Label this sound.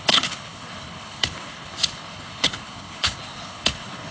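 chopping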